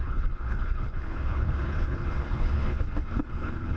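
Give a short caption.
BMW R1200GS Adventure's air/oil-cooled boxer twin running on the move. Its pitch rises and falls as the throttle is opened and closed. A heavy, steady rumble of wind on the microphone sits underneath.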